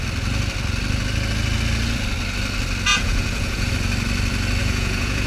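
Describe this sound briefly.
BMW adventure motorcycle engine running steadily at low speed under a fluttering low rumble.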